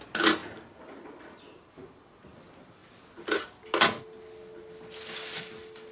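A landline telephone handset is set down on its cradle with two plastic clacks. About three seconds later come two more clicks, followed by a steady low hum.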